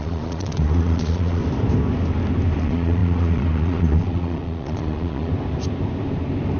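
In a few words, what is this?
car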